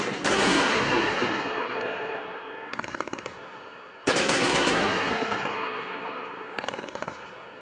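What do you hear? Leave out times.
Pro-Fusion 'Blue Mine to Gold Crown' category 4 firework firing its sequence of mine shots and gold bursts.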